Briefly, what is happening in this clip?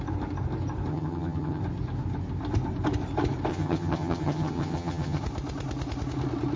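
Kirloskar 7.5 kVA generator set's diesel engine running with a fast, even beat. Its level swells and eases a few times.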